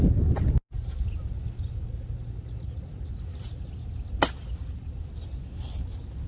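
A single sharp click of a golf club striking the ball on a short chip shot from the rough, about four seconds in, over a low steady wind rumble.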